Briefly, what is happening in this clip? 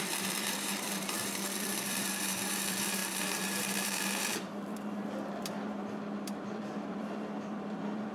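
Hobart Handler 140 wire-feed welder's arc crackling and hissing as a repair weld is laid on steel.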